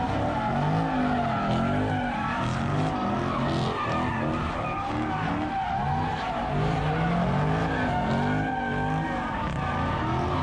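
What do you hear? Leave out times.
Cars doing donuts: engines revving up and down over and over, with tyres squealing and skidding on the asphalt.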